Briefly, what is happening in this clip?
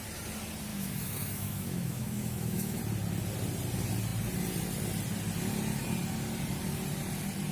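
Traffic on a multi-lane city road, cars and motorcycles driving past.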